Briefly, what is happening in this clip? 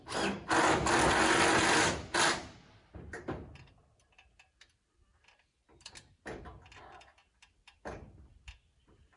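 A cordless drill driving screws into the roof.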